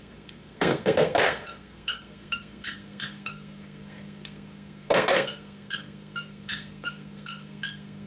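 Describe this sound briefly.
Toddler's squeaker shoes squeaking with each step.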